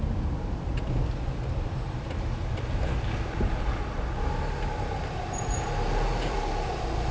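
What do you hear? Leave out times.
Car engine running with tyre and road noise, heard from inside the cabin while driving slowly.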